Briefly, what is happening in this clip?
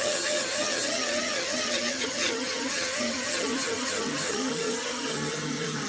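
Ingersoll Rand air die grinder spinning a small 3M Roloc abrasive disc against sheet steel, stripping paint and rust: a steady whine over a hiss, its pitch wavering as the disc is pressed to and eased off the metal.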